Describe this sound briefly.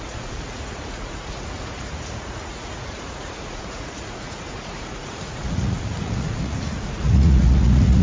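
Recorded rain-and-thunder soundscape: a steady hiss of rain with low rolling thunder.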